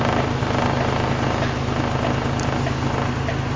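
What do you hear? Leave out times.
City bus running along, heard from inside the passenger cabin: a steady engine drone with road noise.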